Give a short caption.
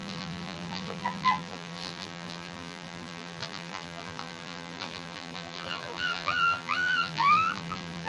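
Russian toy terrier puppies lapping and smacking at a plate of porridge, a steady patter of small wet clicks.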